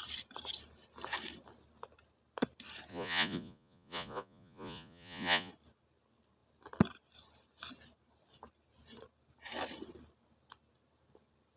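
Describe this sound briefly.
Close-up mouth sounds of eating wet multani mitti clay paste off the fingers: irregular crunching and wet smacking in a dozen or so short bursts.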